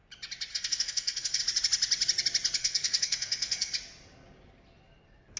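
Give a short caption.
A caged cucak kinoi (leafbird) singing in two long bouts, each a fast, even trill of high notes.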